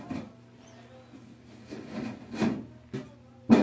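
Galvanized sheet-metal panel being slid into a sheet-metal channel frame: a few short scrapes and knocks of metal on metal, the loudest and sharpest near the end.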